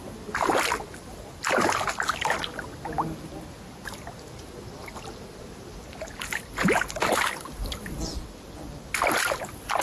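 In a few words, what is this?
water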